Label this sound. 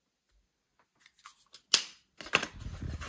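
foil wrapper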